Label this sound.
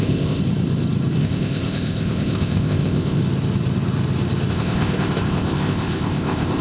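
freight train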